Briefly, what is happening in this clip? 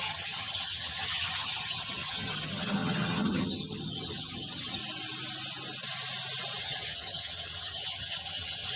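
Large wood lathe running while the spinning wood is worked: a steady high rubbing hiss over a low hum.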